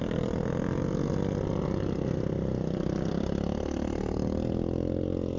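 Quad bike (ATV) engine running, its pitch wavering a little up and down as it idles and is lightly revved.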